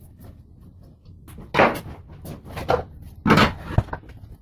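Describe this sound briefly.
Scattered clicks, knocks and rustling of hand work on a switched-off bench belt-and-disc sander: hand tools on its metal housing while its sanding belt is changed. The knocks come at irregular times.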